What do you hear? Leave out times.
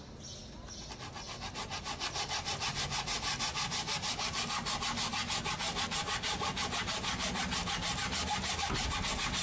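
Hacksaw cutting across a laminate floor plank by hand, in quick, even back-and-forth strokes.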